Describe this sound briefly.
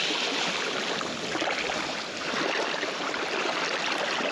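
Water lapping and splashing, a steady wash broken by small irregular splashes.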